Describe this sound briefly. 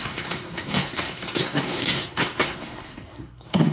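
Gift wrapping paper being torn and crumpled off a box, in irregular bursts of ripping and crinkling.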